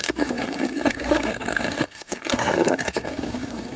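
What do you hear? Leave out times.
A wooden edge burnisher rubbed briskly back and forth along the edge of a dyed leather cuff, burnishing it smooth: a dry, scratchy rubbing that comes in spells with short breaks.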